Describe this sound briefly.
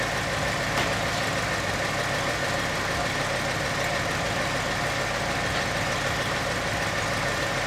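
1964 Mercury Montclair's Ford FE V8 running steadily, with a few brief clicks.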